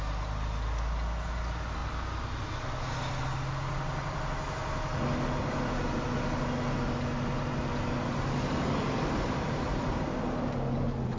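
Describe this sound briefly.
Semi-truck diesel engine heard from inside the cab, running as the truck pulls slowly through a lot, with a heavy low rumble.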